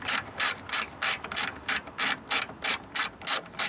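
Socket ratchet wrench clicking in quick, even strokes, about three a second, as a 13 mm bolt is backed out.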